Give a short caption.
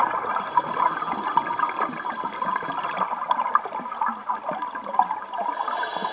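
Scuba diver's exhaled bubbles gurgling from the regulator underwater.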